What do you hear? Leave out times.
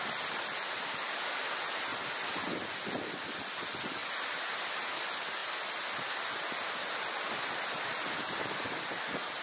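Heavy downpour of rain pouring down and splashing on a concrete floor, a steady hiss of falling water.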